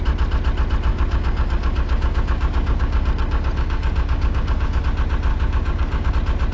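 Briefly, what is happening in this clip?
Narrowboat's diesel engine running with an even, rapid beat.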